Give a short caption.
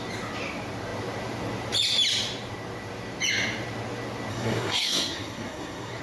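Indian ringneck parrots giving short, sharp squawks.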